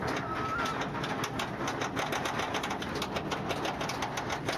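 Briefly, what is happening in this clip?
Roller coaster chain lift hauling the train up the lift hill: a loud, fast, steady clatter of the chain and ratcheting anti-rollback.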